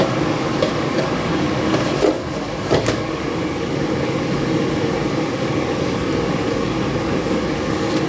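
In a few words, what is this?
spatula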